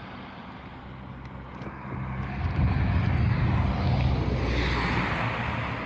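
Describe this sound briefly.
Road traffic passing.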